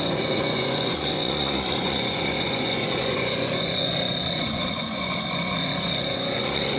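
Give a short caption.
1987 Kawasaki X2 stand-up jet ski's two-stroke twin engine running steadily out of the water on its trailer, cooled by a garden hose.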